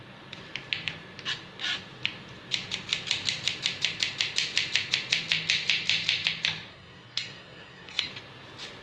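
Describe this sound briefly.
Kitchen knife chopping onions on a plastic cutting board.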